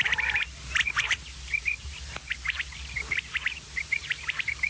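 Common quail calling over and over: many short, sharp notes in quick, uneven succession, with a steady low hum underneath.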